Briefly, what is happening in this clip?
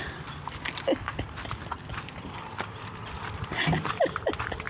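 Footsteps crunching on gravel and dirt, one walking pace of scattered short clicks, with a few brief squeaks in between.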